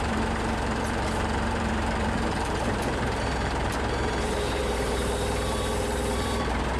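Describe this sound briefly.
Forklift engine running steadily under a working load, with a faint beep repeating at an even pace through much of it.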